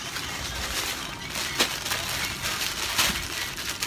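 Shirts and their wrapping being handled: soft rustling over a steady hiss, with a few short crinkles or clicks, one about two seconds in and two more near the end.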